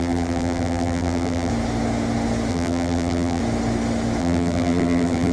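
Onions and salt pork frying in a skillet, a faint steady sizzle under a constant electric fan hum with a low steady tone.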